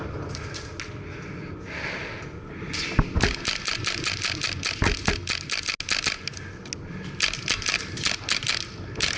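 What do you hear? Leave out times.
Airsoft gunfire.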